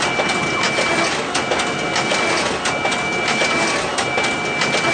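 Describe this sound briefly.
Photocopier making a run of copies.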